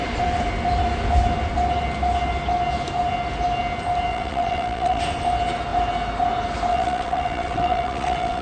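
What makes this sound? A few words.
level crossing bell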